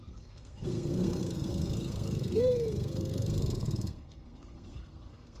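Motorized bicycle's small engine briefly catching as the rider tries to pedal-start it, running for about three seconds with one short rise and fall in pitch, then cutting out abruptly.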